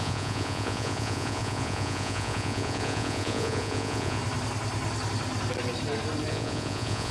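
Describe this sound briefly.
Kawasaki Barako motorcycle's single-cylinder four-stroke engine idling steadily, with an even, fast pulse.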